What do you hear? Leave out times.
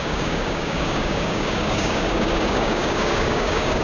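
Steady rush of wind on the microphone mixed with surf from the sea below.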